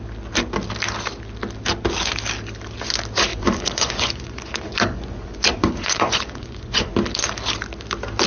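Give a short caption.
Hands squeezing, folding and stretching a mass of glossy slime mixed with beads, giving irregular sharp pops and crackles as air trapped in the folds bursts out.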